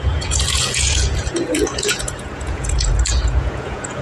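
Biting into and chewing crispy fried chicken lollipop: a dense crunch under half a second in, then scattered crisp crackles of chewing.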